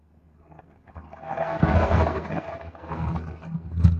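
About a second of silence, then a man's soft, breathy chuckle, loudest about two seconds in, trailing off into quieter breaths.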